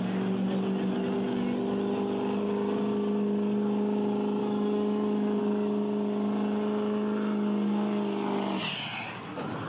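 Diesel four-wheel-drive Ford Super Duty pickup engine held at full throttle, running at a steady high pitch as it drags a weight-transfer pulling sled. About nine seconds in the engine drops off, with a brief high whistle as the pull ends.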